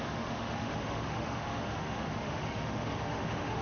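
Fire truck's engine running, a steady loud rumble with constant noise over it.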